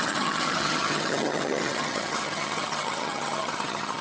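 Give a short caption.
Steady engine and road noise from a vehicle riding slowly along a street.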